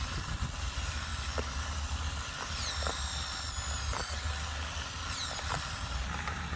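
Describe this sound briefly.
Small DC motors of a homemade model bucket wheel excavator whirring steadily as the bucket wheel digs into sand, with a scatter of light gritty clicks from sand falling.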